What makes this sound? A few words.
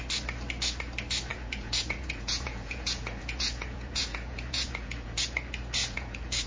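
spray bottle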